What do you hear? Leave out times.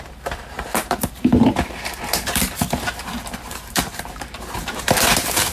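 Cellophane shrink wrap being torn and crinkled off a trading-card box, with scattered taps and scrapes of cardboard as the box is handled and its lid flap opened.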